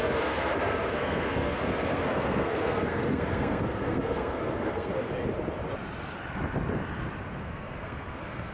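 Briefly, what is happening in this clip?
Boeing 737 jet engines heard during landing and the roll-out along the runway.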